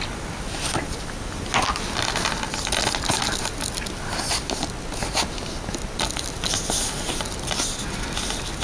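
Hands handling a clear plastic Blu-ray case and a paper liner sheet: rustling and irregular small clicks and creaks of the plastic, loudest about three and a half seconds in.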